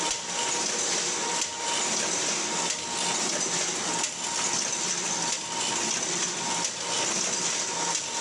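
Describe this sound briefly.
Duplo twin-tower paper collator and bookletmaker running, feeding sheets: a steady mechanical whirr of rollers and belts with frequent sharp clicks.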